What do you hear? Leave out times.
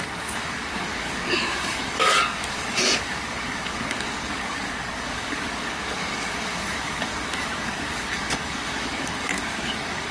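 A few sharp knocks and clinks of cooking utensils and dishes.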